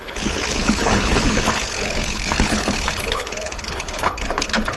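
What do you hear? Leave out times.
Mountain bike riding over a rough pebbled singletrack trail: the frame and drivetrain rattle and knock irregularly with the bumps, along with the ticking of the rear freehub as it coasts.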